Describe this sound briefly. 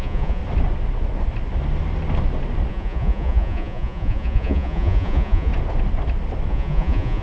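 4x4 vehicle driving slowly over a rough dirt trail: a steady low engine and drivetrain rumble with tyres crunching over dirt and stones, and scattered small knocks and rattles.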